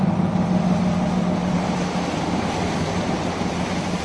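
A car ferry's engine running with a steady low drone over an even hiss.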